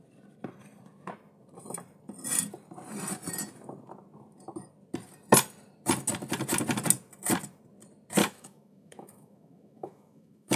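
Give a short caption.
Kitchen knife slicing shallots on a cutting board: runs of quick taps of the blade against the board, broken by short pauses.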